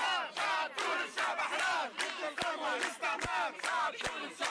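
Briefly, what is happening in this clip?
A crowd of many people shouting at once, loud and continuous, with sharp hits now and then among the voices.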